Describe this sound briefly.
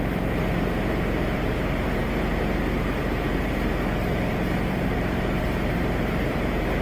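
An engine running steadily, with a constant low hum and no change in speed.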